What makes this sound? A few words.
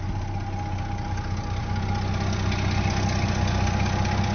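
truck engine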